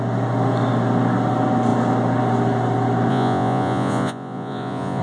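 Pepsi vending machine running with a steady hum. About three and a half seconds in there is a single click, and the hum drops quieter for a moment.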